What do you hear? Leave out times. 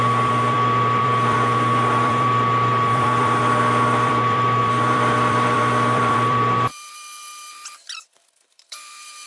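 Metal lathe running while its tool takes a taper cut along a cast water pump pulley: a loud, steady running sound with a low hum and a high steady tone.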